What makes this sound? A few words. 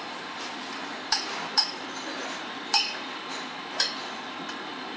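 metal tools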